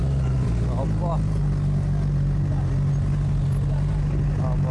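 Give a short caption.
Motorcycle engine running at a steady idle, with a constant low hum.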